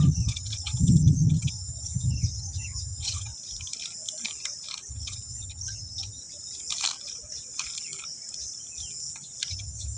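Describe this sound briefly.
Outdoor ambience: a steady high-pitched insect drone throughout.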